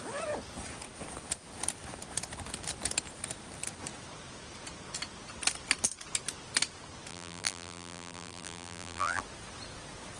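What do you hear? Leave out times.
Steady rushing of a small stream.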